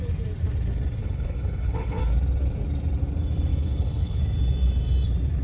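Car engine and road rumble heard from inside a moving car's cabin. A vehicle horn toots briefly about one and a half seconds in, then a fainter horn tone holds for about three seconds and cuts off near the end.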